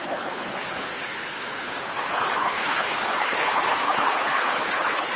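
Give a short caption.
Road traffic noise.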